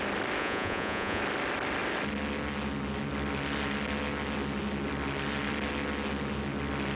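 Steady drone of the AC-130 Spectre gunship's four Allison T56 turboprop engines and propellers, a stack of even tones over a rushing noise. About two seconds in, the drone turns deeper and fuller. Near the end it gives way to a rougher rushing noise.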